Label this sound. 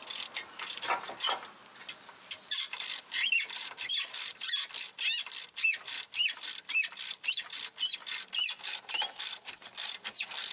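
ratchet wrench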